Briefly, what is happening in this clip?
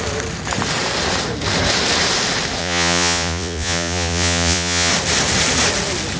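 Heavy, wind-driven thunderstorm rain pelting a car's windshield and body while driving, heard from inside the car.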